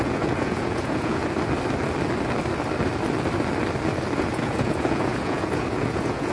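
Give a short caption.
Steady monsoon-season rain falling, an even, unbroken hiss that neither builds nor eases.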